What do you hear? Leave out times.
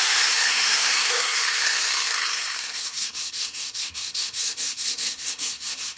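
Corded electric jigsaw cutting a pine board, running steadily.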